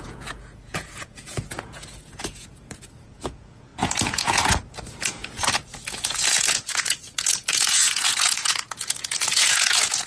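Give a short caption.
Trading card pack wrapper being handled and torn open.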